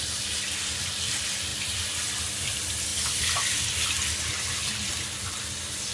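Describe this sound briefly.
Handheld shower head spraying water onto a dog's wet chest and fur: a steady hiss of running water with no breaks.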